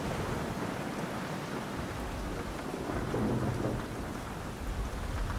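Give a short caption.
Steady heavy rain with rolling thunder.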